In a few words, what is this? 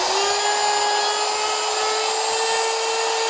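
router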